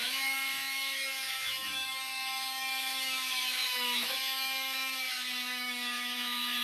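Oscillating multi-tool running with a steady buzz as its blade cuts into a LifeProof vinyl floor plank; the pitch dips briefly about four seconds in.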